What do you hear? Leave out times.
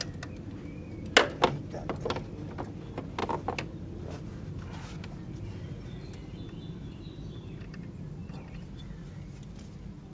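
Metal hand tools clinking and knocking as they are handled and set down on the plastic cowl panel of a car engine bay: a few scattered sharp knocks.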